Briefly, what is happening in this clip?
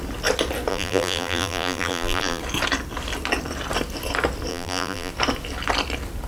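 Close-miked wet chewing of braised kimchi and rice, full of small mouth clicks and squelches.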